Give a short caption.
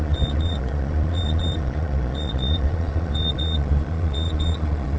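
Isuzu 7.8-litre inline-six turbo diesel in a 2009 GMC T7500 truck, heard from inside the cab.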